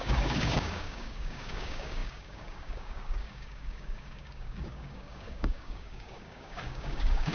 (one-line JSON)
{"title": "Marina District, San Francisco, CA, USA - Wave Organ Recording", "date": "2014-10-12 13:00:00", "latitude": "37.81", "longitude": "-122.44", "timezone": "America/Los_Angeles"}